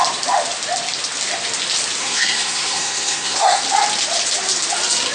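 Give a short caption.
Steady rain falling on leaves and a bare dirt yard: an even hiss made of countless small drop impacts.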